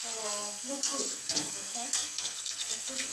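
Rice noodles and egg stir-frying in a stainless steel wok, with a steady sizzle. From about half a second in, a spoon repeatedly clinks and scrapes against the wok as the noodles are tossed.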